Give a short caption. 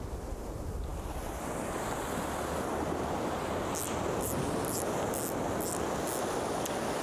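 Ocean surf breaking and washing over the shallows in a steady wash of foaming water.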